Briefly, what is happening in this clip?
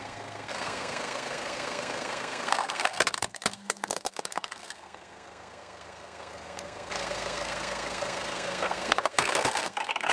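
A car tyre rolling over toy model cars and crushing them: about five bursts of sharp plastic and metal cracking and crunching, between stretches of a car engine running steadily.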